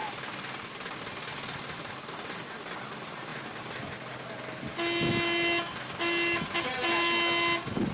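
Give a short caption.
Small narrow-gauge diesel locomotive idling with a rattling engine.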